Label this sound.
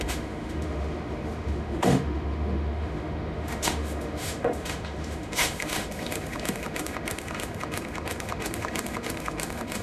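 torch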